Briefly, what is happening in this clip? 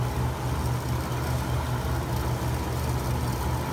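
Fishing boat's engine running steadily underway, a constant low drone, with the rush of water from the wake.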